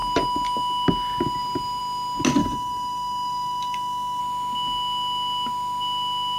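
A small handheld audio signal generator sounding a steady, pure test tone, held up to a CB radio's microphone to drive the transmitter while its FM deviation is measured and set. A few light clicks and knocks from handling sound over it, the loudest about two seconds in.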